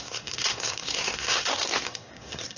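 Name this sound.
card packaging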